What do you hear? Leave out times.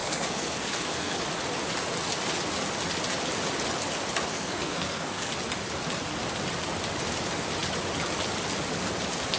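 Steady rain falling on a surface: a continuous even hiss with scattered small drop ticks.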